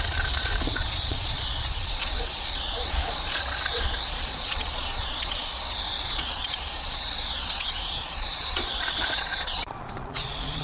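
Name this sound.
spray can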